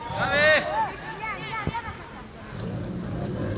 Pernambuco, Montevideo, Departamento de Montevideo, Uruguay - Montevideo - Uruguay - Stade du Cerro
Montevideo - Uruguay
Stade du quartier du Cerro
Entrainement de football - Ambiance